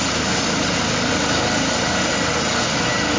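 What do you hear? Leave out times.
Eurocopter EC135 rescue helicopter running steadily on the ground: the twin turbine engines and rotor make a loud, even whine with several steady tones.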